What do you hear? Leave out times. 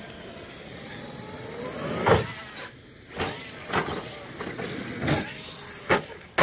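Traxxas RC monster truck accelerating toward a ramp with a rising motor whine.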